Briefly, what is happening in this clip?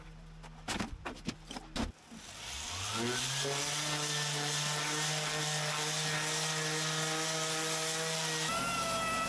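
Electric chipping hammer hammering rapidly as its chisel breaks old Chockfast epoxy chocking off a steel engine bed.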